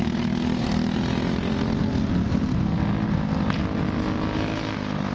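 Several small go-kart engines running in a steady, continuous drone as the karts circle at reduced pace under caution.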